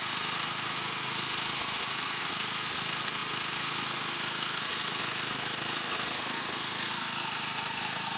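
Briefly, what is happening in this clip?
JCPenney garden tractor's small gasoline engine running steadily, still cold after a cold start.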